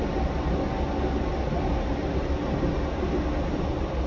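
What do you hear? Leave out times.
Yurikamome rubber-tyred automated guideway train running along its guideway, heard from inside the car as a steady low rumble.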